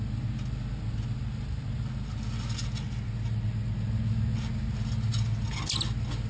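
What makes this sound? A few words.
ambient hum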